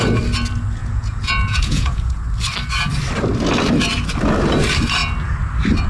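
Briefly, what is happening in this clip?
Ford 8N tractor's four-cylinder engine being turned over by hand at the fan, with a string of irregular scrapes and rubs as it rotates; the fan catches the radiator a little as it goes round.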